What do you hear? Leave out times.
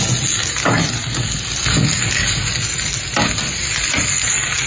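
Smoked oxtails sizzling on a smoker's wire grate, with tongs clicking and scraping irregularly against the grate and pan as the pieces are moved.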